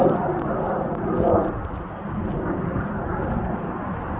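Steady rumble of an F-16 fighter jet's engine in the distance, with crowd voices over it near the start and about one and a half seconds in.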